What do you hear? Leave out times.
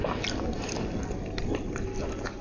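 Close-miked chewing of a mouthful of chicken biryani, with many short mouth clicks.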